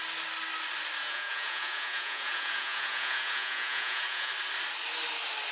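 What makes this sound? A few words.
angle grinder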